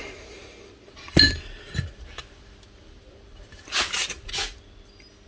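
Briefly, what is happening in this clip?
Small metal parts and tools clinking and knocking against each other.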